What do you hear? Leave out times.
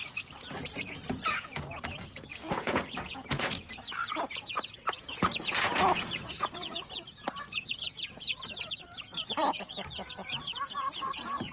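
Native chickens and chicks clucking and calling around a grain feeder, with scattered sharp knocks.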